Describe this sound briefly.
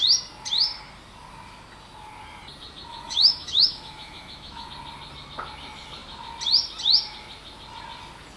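Olive-backed sunbird calling.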